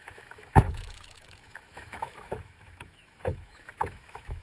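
Water splashing and slapping against a kayak's hull close to the microphone, a run of irregular splashes every half second to a second, the loudest about a second in.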